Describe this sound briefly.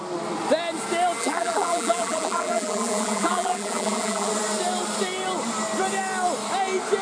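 A pack of Rotax Max 125 single-cylinder two-stroke kart engines racing. Their pitch keeps rising and falling as the karts accelerate out of the corners and lift off into them.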